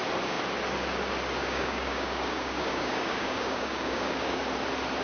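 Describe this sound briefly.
Waterfall rushing steadily as it plunges onto rock and churns into white water.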